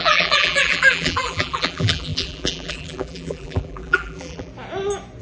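A baby laughing: a rapid run of high-pitched giggles for about two seconds, then a few short, fainter sounds.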